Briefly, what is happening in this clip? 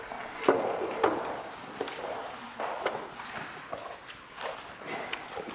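Footsteps and scattered knocks and bumps on a wooden stage floor as a set is changed in the dark.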